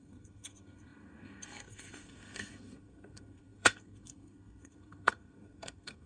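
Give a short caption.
Hard plastic and metal parts of a Makita DDF486 cordless drill being handled by hand.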